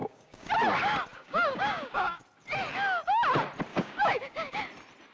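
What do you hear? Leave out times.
A woman crying out in distress, a string of short, high-pitched cries, each rising and falling in pitch, as she struggles against being held.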